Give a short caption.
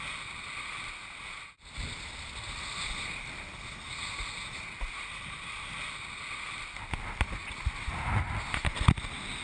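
Kiteboard skimming fast over the water: steady rushing water and spray.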